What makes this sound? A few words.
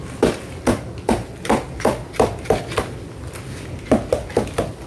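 chopping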